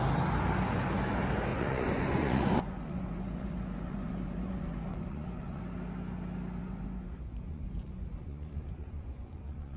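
A pickup truck driving past close by, its engine and tyre noise loud, cut off suddenly about three seconds in. After that a quieter steady low engine-like hum with a low rumble carries on, faintly fluttering near the end.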